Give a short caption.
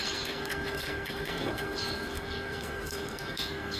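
Silicone whisk stirring a thickening milk pudding in a metal saucepan: intermittent bursts of scraping strokes with short high chirping squeaks, over a steady hum.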